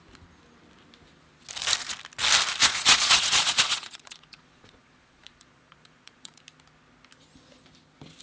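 Thin plastic film crinkling as it is pulled and pressed over a dish, for about two and a half seconds starting about one and a half seconds in. Faint small handling clicks before and after.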